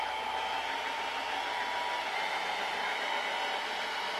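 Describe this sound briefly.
Electric motor driving a gearbox on a home-built rotating head, running with a steady whine.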